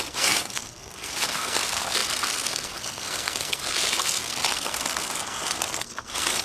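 Continuous gritty crunching and scraping on loose stone and grit over rock.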